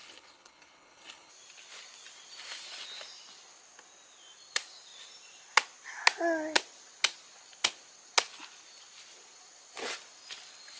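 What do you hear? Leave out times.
Rural outdoor ambience: birds chirping in short trills over a steady, high, thin insect drone.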